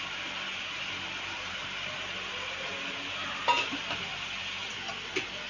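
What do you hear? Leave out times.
Chicken frying with spices in a pot, a steady sizzle, with a few sharp knocks of the stirring utensil against the pot. This is the stage where the chicken is sautéed (bhuna) with the chilli and salt just added.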